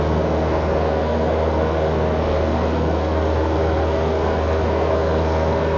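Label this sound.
airplane engine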